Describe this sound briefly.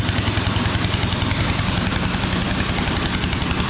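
The grain trailer's donkey engine, a small stationary engine, running steadily with a rapid, even beat as it drives the hydraulic oil that tips the trailer body. It is a bit noisy.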